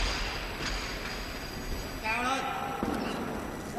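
Barbell clean in a quiet arena: a voice shouts about two seconds in as the bar is pulled, followed just after by a short knock as the bar is caught.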